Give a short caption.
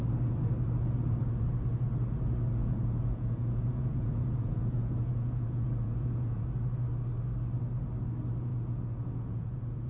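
Inside the cab of a Fiat Strada pickup with its 1.4-litre four-cylinder engine, cruising at highway speed.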